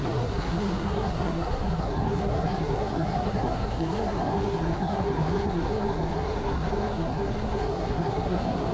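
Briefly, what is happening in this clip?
Steady running noise of a passenger train heard from inside the carriage at speed: a continuous low rumble of wheels on rail that holds even throughout.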